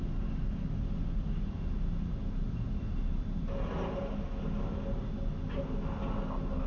tram sounds from inside hotel, Riga, Latvia - tram sounds from inside hotel
tram sounds from inside hotel at 5am